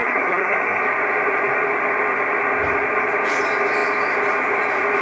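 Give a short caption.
Steady, muffled hiss of 6-metre band noise from a Kenwood TS-680S transceiver receiving single-sideband on 50.148 MHz. The receiver is open after a CQ call, and no station is answering.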